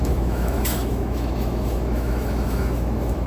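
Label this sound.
tableware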